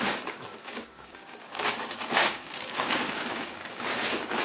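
Christmas wrapping paper being pulled off and crumpled by hand: a series of rustling, crackling swishes, the loudest about two and a half seconds in.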